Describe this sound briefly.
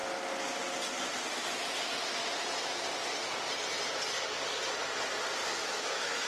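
Loram RG314 rail grinder passing close by while grinding the rail: a loud, steady, dense rasp of the grinding stones and machinery.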